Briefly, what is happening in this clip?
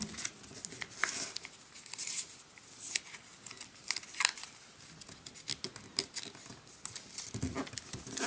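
Origami paper crinkling and rustling in short, irregular bursts as fingers squash-fold a flap and crease it flat.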